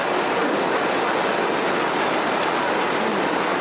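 Automatic silk reeling machine running: a loud, steady, dense mechanical noise that holds level without a break.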